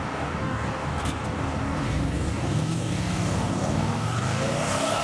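Porsche Cayenne SUV engine running, then revving up in a rising pitch from about two seconds in as the car accelerates away.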